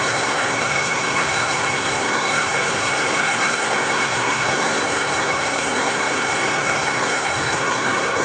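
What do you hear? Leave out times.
Metal lathe turning a steel bushing with a DNMG carbide insert, taking a heavy dry cut of about a hundred thousandths: steady machining noise with the hum of the running lathe.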